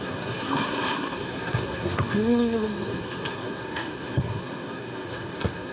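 Open-air ambience on a grass football pitch, with a sharp thud about two seconds in, then a short distant shout, and two more thuds later, like a football being kicked.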